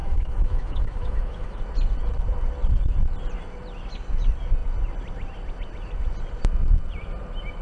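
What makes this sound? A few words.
wind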